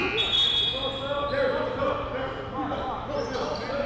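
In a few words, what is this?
buzzer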